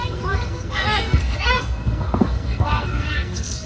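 Scattered high-pitched shouts and calls from young football players and onlookers, over a steady low rumble. A single dull thud comes about one and a half seconds in.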